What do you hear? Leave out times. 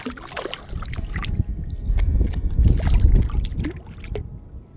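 Water splashing and sloshing as a hooked speckled trout is reeled in and thrashes at the surface.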